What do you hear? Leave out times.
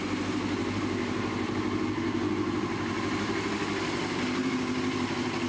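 1999 Yamaha R6's inline-four engine idling steadily.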